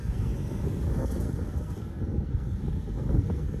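Wind buffeting the microphone, an irregular low rumble that rises and falls.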